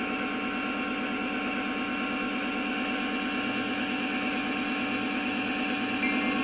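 Model Conrail SD40 locomotive's onboard sound system playing a steady diesel engine rumble, getting gradually louder as the locomotive approaches.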